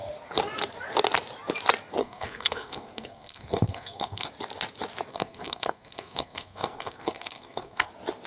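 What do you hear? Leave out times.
Close-miked crunching and chewing of hard baked clay (mitti cookies and slate pencil pieces) in the mouth: a dense, irregular run of sharp cracks and grinding crunches.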